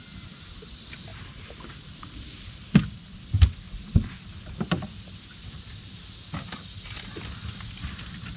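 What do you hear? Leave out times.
Knocks and thumps on a bass boat's deck as a small bass is netted and unhooked.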